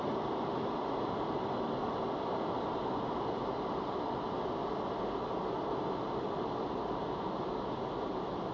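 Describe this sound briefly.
Touchless automatic car wash machinery running through its cycle.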